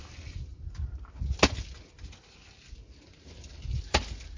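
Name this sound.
mud slap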